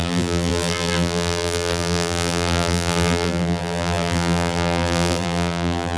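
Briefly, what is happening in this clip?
Outdoor shoreline ambience: a steady rushing noise over a low rumble.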